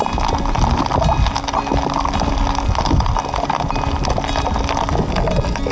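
Underwater sound picked up by an action camera in its housing: dense, irregular clicking and crackling over a low rumble.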